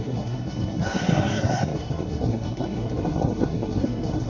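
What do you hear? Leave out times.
Passenger train running, heard at an open carriage window: wheels clattering over the rails with a steady rush of wind and running noise.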